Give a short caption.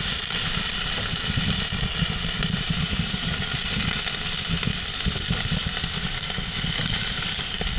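Pepper-crusted beef rump cap searing on a grill grate over charcoal at about 410 degrees, with steady sizzling and crackling as the crust forms.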